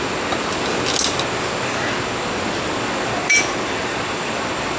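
Small metal carburettor parts clinking as they are handled: a quick double clink about a second in, then a sharper, ringing clink about halfway through. Crickets chirr steadily behind.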